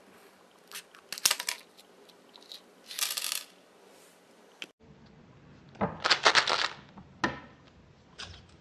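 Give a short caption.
Scissors snipping through a miniature keychain snack bag made of hard plastic, which gives no pop, and tiny hard plastic snack pieces clattering onto the tabletop.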